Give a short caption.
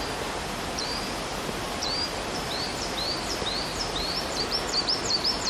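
Small birds calling in the woods: short high chirps repeated in quick runs, over a steady background hiss.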